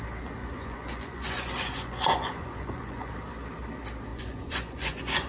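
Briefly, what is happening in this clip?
Chef's knife slicing a firm green tomato into rounds on a bamboo cutting board.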